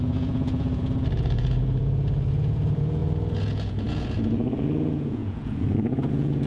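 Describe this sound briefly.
Straight-piped Toyota 1UZ 4.0-litre V8 in a Mazda B2200 mini truck, loud from inside the cab, its pitch climbing and dropping again and again as the truck accelerates and shifts through the gears.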